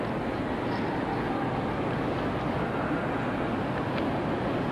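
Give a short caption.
Steady, dense background noise of a large hall, strongest in the low range.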